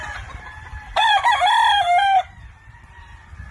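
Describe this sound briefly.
Game roosters crowing one after another, crow after crow with short gaps between. Some crows overlap, from more than one bird.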